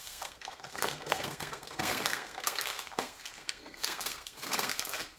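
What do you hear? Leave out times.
Baking parchment crinkling and rustling under gloved hands as a minced-meat roulade is rolled up and pressed tight inside it, in a run of irregular crackles and clicks.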